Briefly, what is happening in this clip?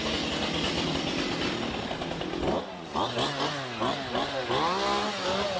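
Gasoline chainsaw running steadily.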